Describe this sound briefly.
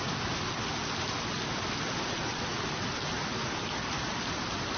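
Steady rainfall, an even hiss that holds unchanged throughout.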